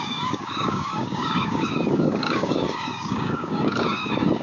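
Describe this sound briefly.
A large flock of hooded cranes calling continuously, many short overlapping calls running together into a steady chorus.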